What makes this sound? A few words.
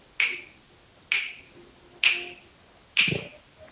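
clicks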